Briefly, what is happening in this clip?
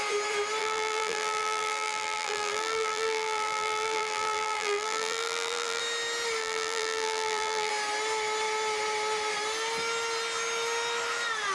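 Dremel rotary tool spinning a small wire brush at very high speed, scouring rust off a steel radio bracket.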